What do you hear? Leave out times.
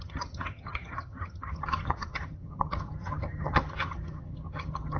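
Plastic spoon stirring and folding thick, sticky homemade slime in a glass bowl.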